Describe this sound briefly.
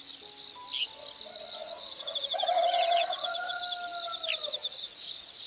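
Rural garden ambience: insects trilling in a steady, fast-pulsing high buzz.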